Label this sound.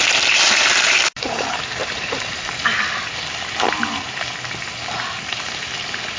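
frying fish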